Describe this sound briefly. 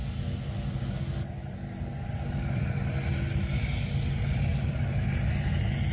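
Tank engines running as tanks drive past.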